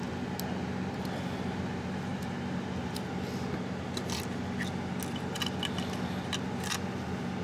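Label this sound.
computer mouse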